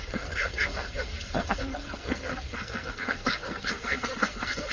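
A flock of domestic ducks quacking and calling while they feed, with many quick, short clicks and pecking sounds among the calls.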